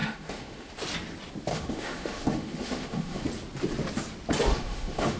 Gorlice, Vysehrad fortification underground system, Prague, Czech Republic - Inside the Gorlice
Excursion to the underground defense system of Vysehrad fortification. The Gorlice underground hall served in 18.century as a gathering place for troops, ammunition and food store. In recent history served as well as a bomb shelter and place to store vegetable - probably potatoes.